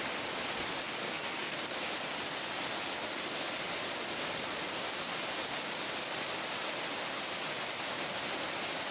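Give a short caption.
Swollen river in flood rushing through whitewater rapids: a steady, unbroken rush of churning water.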